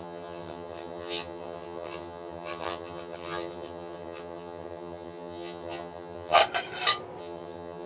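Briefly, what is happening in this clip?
Cut eggplant pieces tipped from a dish into a bowl of salted water and pressed down by hand: scattered light knocks and clinks of the dish and pieces against the bowl.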